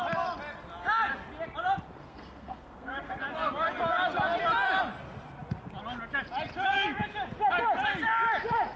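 Footballers shouting and calling to one another across the pitch during play, in several bursts of raised voices with short lulls between.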